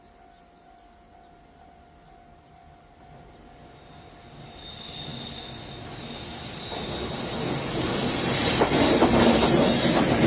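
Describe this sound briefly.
Level crossing alarm sounding.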